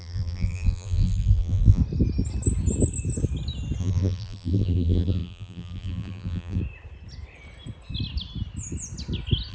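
Wild birds singing and chirping, short high trills and calls throughout, over a louder, uneven low rumble that is strongest in the first half.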